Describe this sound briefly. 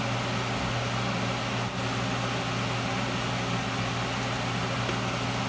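Steady low hum of a running electric motor, even in level throughout.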